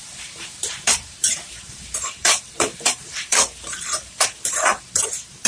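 Metal spoon scraping and clinking against a steel kadai while stirring diced potatoes with spices, in irregular strokes about two a second.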